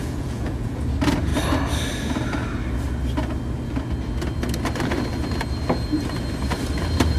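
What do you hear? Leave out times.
Cabin sound of an Osaka Monorail 2000-series train: a steady low rumble with scattered clicks and knocks.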